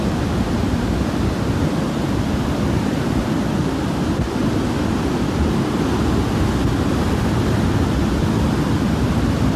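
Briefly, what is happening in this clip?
Heavy surf from a rough sea breaking and washing up over the beach: a steady rush of water.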